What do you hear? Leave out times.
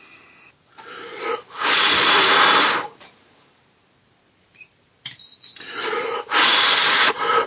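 A man blowing hard on freshly plastic-welded RC body plastic to cool it so the weld sets and sticks.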